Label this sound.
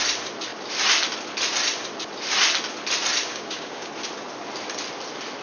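hiss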